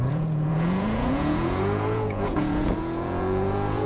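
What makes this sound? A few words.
car engine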